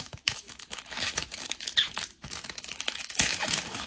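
Wrapper of a 2021 Panini Select baseball card pack crinkling and tearing in the hands as the pack is handled and opened, with irregular crackles and rustles.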